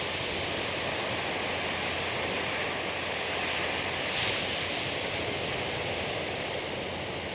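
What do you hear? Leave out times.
Small ocean surf breaking and washing up a sandy beach.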